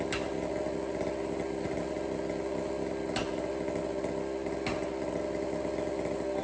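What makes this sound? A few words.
chainsaw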